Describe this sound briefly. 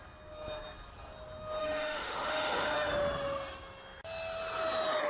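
Electric ducted fan of an RC plane whining as it makes high-speed passes. The whine and its rush of air swell as the plane approaches, and the pitch drops as it goes by.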